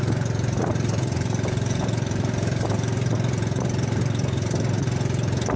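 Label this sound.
boat engine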